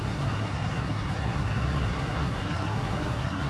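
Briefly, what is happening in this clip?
Diesel truck engine idling: a steady, even low rumble.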